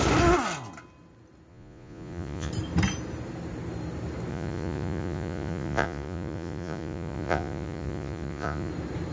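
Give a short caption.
Workshop tools on exhaust bolts.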